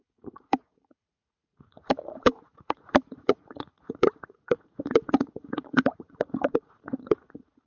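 Stomach growling: wet gurgles broken by sharp pops. A brief gurgle comes about half a second in, then from about two seconds in the gurgling comes thick and fast.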